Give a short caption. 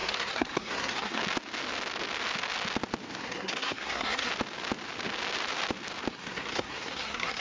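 Aerial fireworks display: shells bursting one after another with crackling stars, a dense run of sharp bangs and crackle with no break.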